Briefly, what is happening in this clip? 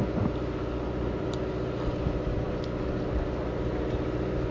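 A fishing boat's engines running steadily.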